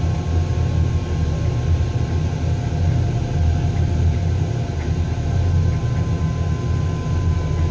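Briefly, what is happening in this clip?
Steady low rumble of tower crane machinery heard inside the operator's cab while a load is lowered, with faint whining tones that slide slowly in pitch.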